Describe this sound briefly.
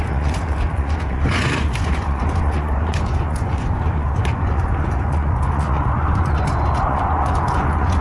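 A horse's hooves beating on sandy arena footing as it trots and lopes, a steady run of soft hoofbeats.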